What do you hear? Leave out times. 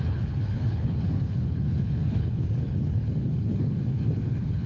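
Car engine and road noise heard from inside a moving car: a steady low rumble.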